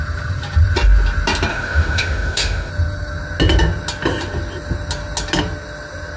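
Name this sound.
cookware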